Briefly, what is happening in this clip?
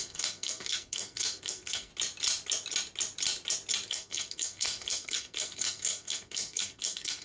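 Hydraulic bottle jack (10-ton) being pumped by its handle to raise the press.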